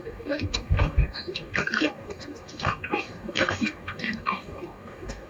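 Metal fork stirring pomelo segments in a plastic food container: faint, irregular clicks and taps of the fork against the container, a few a second, with small scrapes between them.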